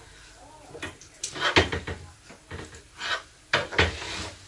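Small kitchen knife knocking against a cutting board as konnyaku is sliced, a handful of short, uneven taps.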